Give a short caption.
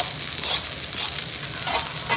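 Egg sauce of beaten eggs, onions, tomatoes and peppers sizzling in a frying pan as a metal fork stirs and scrapes it, with irregular clicks of the fork against the pan over a steady frying hiss.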